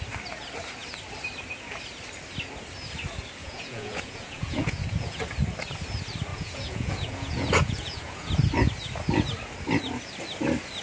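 A chicken struggling as it is held down and its throat cut with a knife: irregular scuffling thumps and a few sharp knocks, heaviest in the second half. Behind them a bird chirps repeatedly, several short high chirps a second.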